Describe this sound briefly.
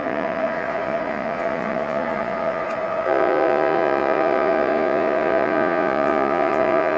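Sound system of an MTH Canadian Pacific Holiday Train model diesel locomotive: a steady running sound.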